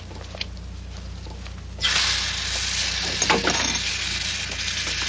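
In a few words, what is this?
water tap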